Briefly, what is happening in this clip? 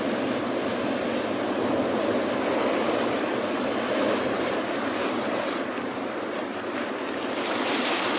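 Big ocean waves breaking and washing in foam over a low rock shelf at the shoreline.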